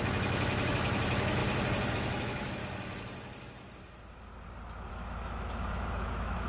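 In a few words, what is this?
tractor engine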